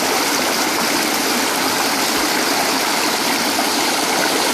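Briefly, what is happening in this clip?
Shallow stream running over stones and a low sandbag barrier: a steady rush of water.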